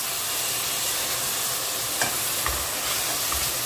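Minced meat and chopped vegetables sizzling in a pot, a steady frying hiss. About two-thirds of the way in, a spoon starts stirring the mince, adding soft low knocks and scrapes against the pot.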